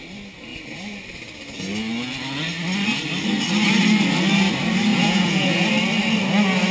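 A pack of motocross dirt bikes revving hard as they approach and pass. Several engines rise and fall in pitch together, building from about one and a half seconds in and loudest around three and a half seconds in.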